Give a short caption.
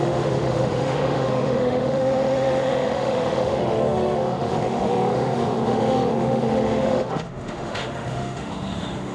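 Excavator-mounted hydraulic vibratory pile hammer and the excavator's diesel engine running together, a loud steady drone with several pitched tones, as a steel sheet pile is vibrated into the ground.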